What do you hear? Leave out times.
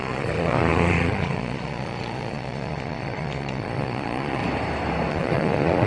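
Road traffic.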